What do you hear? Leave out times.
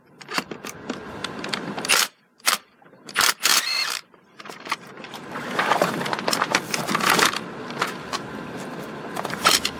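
Handling noise: scattered short clicks and knocks with light rustling, as the cordless impact wrench and the long auger bit are handled. No motor is running.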